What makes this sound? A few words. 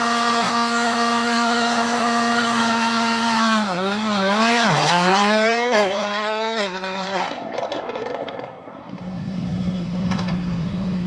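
rally car engine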